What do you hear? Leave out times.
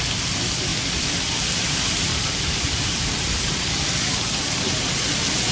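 Chicken thigh steaks sizzling on a flat-top teppanyaki griddle: a dense, even hiss with no breaks, heard played in reverse.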